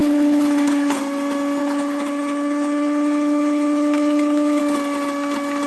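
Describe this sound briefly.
Every Grow electric mill grinder running at full speed with a steady motor whine, grinding worm-chow pellets fed in a little at a time through its smallest mesh. Its pitch dips slightly a few times.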